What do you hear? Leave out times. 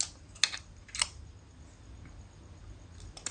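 Scattered light clicks and taps of plastic and glass as a Samsung Galaxy A8 (2018) phone's frame and screen are handled and pressed together by hand, about six sharp clicks in all.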